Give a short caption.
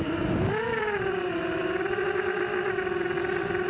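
Electric motors and propellers of a small camera drone whining at a steady pitch.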